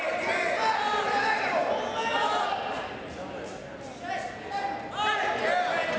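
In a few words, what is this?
crowd shouting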